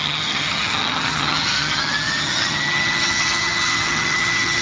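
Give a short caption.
Boeing 737 jet engines spooling up for take-off.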